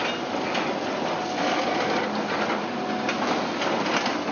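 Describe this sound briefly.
Several Hitachi Zaxis hydraulic excavators working a pile of demolition rubble: diesel engines running with a faint hum, under a continual clatter and crunching of concrete debris being broken and moved.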